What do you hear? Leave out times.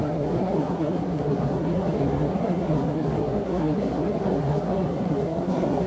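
Airliner cabin noise in flight: a steady, loud rushing drone of engines and airflow with a low hum under it.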